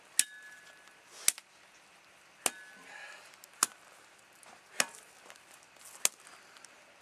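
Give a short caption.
A long-handled pick striking into red clay soil, shaping a drainage ditch by hand.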